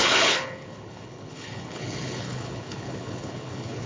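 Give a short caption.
Chapati sizzling in a little oil on a hot tawa.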